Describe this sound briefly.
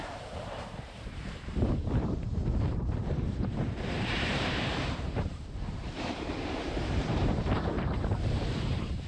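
Wind buffeting a body-worn camera's microphone as a rider picks up speed down a ski slope.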